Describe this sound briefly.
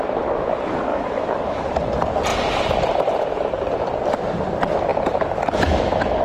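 Inline hockey skate wheels rolling over a plastic sport-tile rink floor: a steady rolling rumble peppered with many small clicks and an occasional sharper knock.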